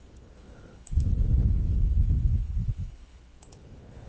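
A few sharp computer clicks: a pair near the start, one about a second in and a pair near the end. A low rumble runs for about two seconds in the middle.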